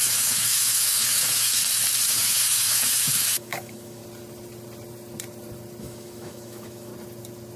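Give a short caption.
Dried red chillies, tomatoes, shallots and garlic sizzling as they fry in hot oil in a nonstick pan, stirred with a wooden spatula.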